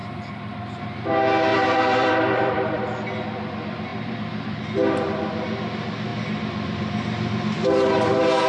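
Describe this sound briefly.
The multi-chime air horn of a Union Pacific diesel freight locomotive sounds five blasts, long, short, long, short, long, for a horn show as it approaches, the last blast falling slightly in pitch as it passes. Under and after the horn, the locomotive engines and the wheels' rumble and clickety-clack on the rails grow loud as the double-stack train goes by.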